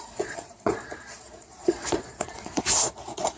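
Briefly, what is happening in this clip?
Two tabby cats play-wrestling on a woven rug.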